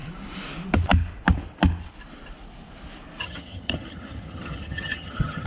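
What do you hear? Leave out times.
Softwood board being split into kindling with a hatchet: repeated sharp wooden knocks and cracks, coming in groups, as the blade is driven in and the board splits.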